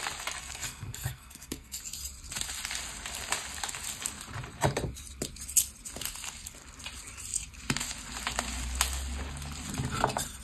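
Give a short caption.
Hands crushing and crumbling gym chalk blocks and loose powdery chalk: a continuous run of soft crunches and fine crackles.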